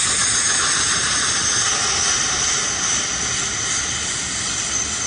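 A man's single long, uninterrupted breath: one steady hiss lasting about six seconds and slowly fading.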